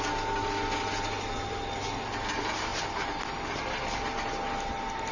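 Cutaway three-cylinder petrol engine teaching model turned over by an electric motor, running steadily with a thin constant whine and low hum. A single sharp click comes about three and a half seconds in.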